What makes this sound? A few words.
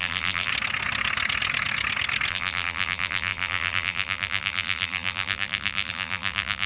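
tractor engine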